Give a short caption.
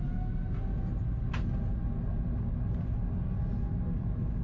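Airbus A330-900neo on its takeoff roll, heard from inside the cabin.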